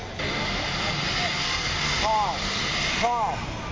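Skis sliding down a water-ramp in-run, a steady hiss that starts about half a second in, grows louder past the middle and stops shortly before the end. Short shouts come over it twice.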